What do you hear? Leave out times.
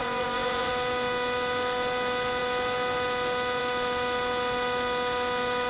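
FPV model aircraft's motor and propeller heard from the onboard camera, holding a steady whine at constant throttle over a hiss of passing air.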